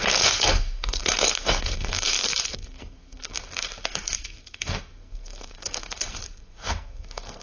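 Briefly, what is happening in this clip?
Thick, glossy slime being stretched, folded and pressed by hand, giving quick, sharp pops and crackles as trapped air bubbles burst.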